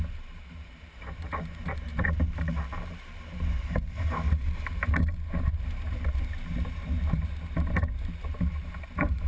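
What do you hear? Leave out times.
Whitewater of a shallow, rocky rapid rushing around an oar-rowed raft, with a heavy low rumble that swells and eases. Frequent sharp knocks and clicks run through it.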